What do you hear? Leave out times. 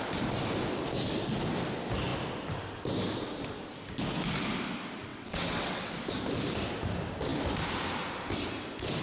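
Punches and kicks landing on a leather focus mitt and arm shield during pad-work drills.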